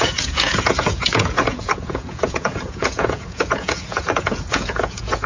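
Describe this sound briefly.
Ratchet wrench and socket clicking irregularly as a bolt is run in.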